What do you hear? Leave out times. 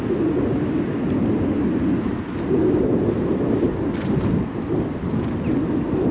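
Wind buffeting the microphone of a camera riding on a moving bicycle, a steady fluttering low rumble mixed with tyre noise on the asphalt cycle path.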